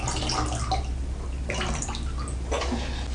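Sports drink poured from a plastic Powerade bottle into red plastic cups, the liquid splashing into the cups in a few separate pours.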